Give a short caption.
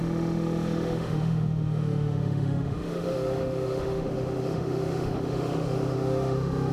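Onboard sound of a CFMoto GT400's parallel-twin engine under way, the engine note changing pitch as the rider works through the gears.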